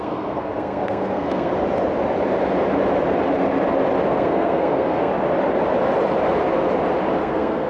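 MTR Q-train electric multiple unit running past on the rails: a steady rumble that grows louder as it approaches and eases slightly near the end.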